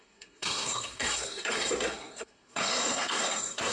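A metal slinky walking down wooden block steps, its coils clinking and rattling with a clatter each time it lands on a step. The sound breaks off briefly about two and a half seconds in, then starts again.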